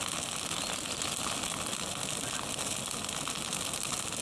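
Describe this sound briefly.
Small bonfire of dry brush and twigs burning, with frequent sharp crackles and pops over a steady hiss.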